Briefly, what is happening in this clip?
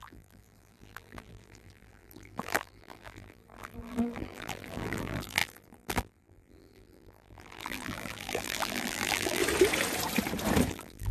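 Soaked cardboard being pulled out of a tote of brown mulch water, with the water trickling and pouring off it back into the tub.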